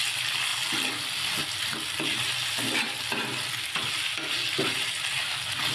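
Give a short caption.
Ground pork and string beans sizzling steadily in a metal frying pan while a spatula stirs them, scraping against the pan in many short strokes.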